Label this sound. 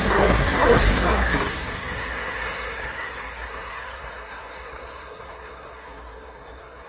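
railroad crossing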